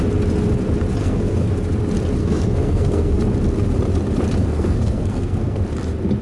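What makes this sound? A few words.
car interior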